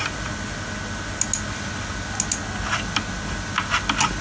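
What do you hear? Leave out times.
Computer mouse button clicks: scattered single clicks and quick double and triple clicks, with a faint steady hum underneath.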